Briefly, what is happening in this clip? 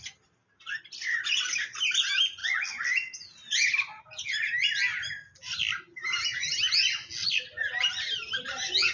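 Many aviary birds, mynas and small parrots, calling at once: a dense, shrill chatter of squawks and chirps.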